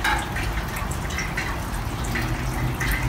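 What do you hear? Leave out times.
Water dripping in irregular, scattered drops, over a steady low hum.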